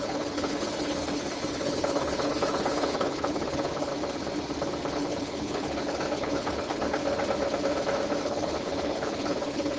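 Metal lathe running with no load at about 1,000 RPM, a steady mechanical hum from its motor and drive.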